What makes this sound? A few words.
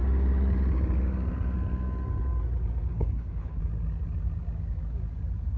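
tractor engine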